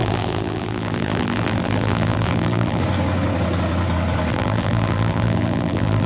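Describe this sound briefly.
Lifted mud truck engines running hard through water and mud, revs held high with small swings.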